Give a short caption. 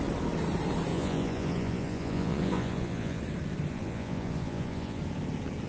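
Engines of vehicles passing close by, a small pickup truck and motor scooters, as a steady hum of road traffic.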